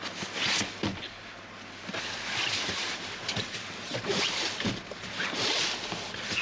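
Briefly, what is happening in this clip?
Irregular rustling and handling noises, with scattered sharp clicks and knocks.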